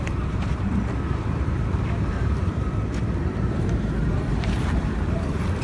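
Steady low outdoor rumble, with a few faint clicks scattered through it.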